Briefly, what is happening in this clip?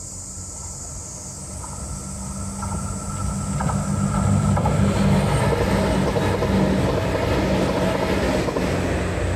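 Diesel railcar approaching and passing on the line, its engine running with a low hum under the rumble of wheels on rail.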